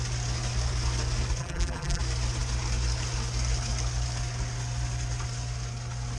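Aqueous Technologies Eco-Recycler rinse-water recycler's recirculation pump running with a steady low hum and a steady high hiss; a faint thin whine joins it about three and a half seconds in.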